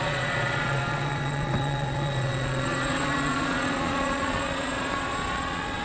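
Radio-controlled paramotor's small motor and propeller buzzing faintly overhead under power, its pitch drifting slowly as the model flies past.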